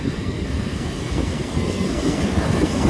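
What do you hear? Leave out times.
Heavy surf breaking and washing over rocks, under a steady low rumble of wind buffeting the microphone.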